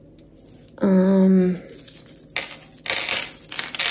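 Metal charms on a chain bracelet clinking and jingling as it is handled, a quick run of small metallic clicks starting about halfway through.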